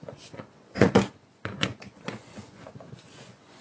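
Clicks and knocks of hand tools tightening a terminal nut on a battery isolator switch with a torque wrench, the loudest pair about a second in.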